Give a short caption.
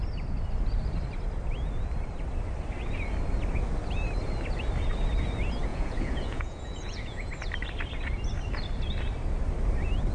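Wind buffeting an outdoor microphone with a steady low rumble.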